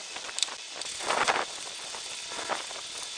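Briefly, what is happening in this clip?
Hands working a wooden gage-block case and its slotted insert on a bench.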